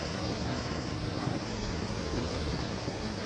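Water rushing through a wooden canal lock gate into the lock chamber, a loud, steady rush.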